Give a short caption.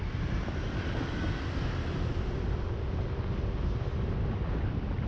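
Wind buffeting the microphone of a moving motorcycle, a steady low rumble, with the bike's engine running faintly underneath.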